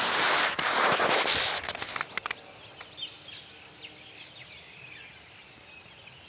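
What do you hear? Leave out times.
Open-air ambience with birds chirping and calling now and then in short, high, sweeping notes.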